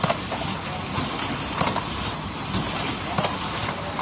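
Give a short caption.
Automatic cartoning machine running at 40 cycles a minute: a steady mechanical clatter with frequent sharp clicks and knocks from its moving parts.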